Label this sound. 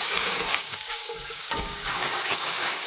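frying pan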